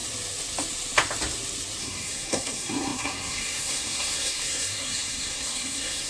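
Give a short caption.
A ladle stirs potato pieces into masala frying in oil in a pressure cooker.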